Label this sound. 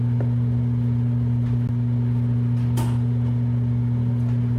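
spoon and pan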